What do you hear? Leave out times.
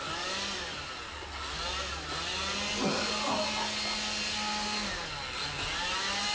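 A motor running loudly over a steady rushing hiss, its pitch repeatedly dipping and rising again.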